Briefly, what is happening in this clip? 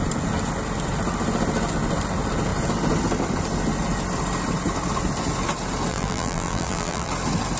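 Tractor-driven stone crusher grinding and breaking loose field stones as it is pulled through stony ground: a steady, dense clatter and crunching of rock over the tractor engine running under load.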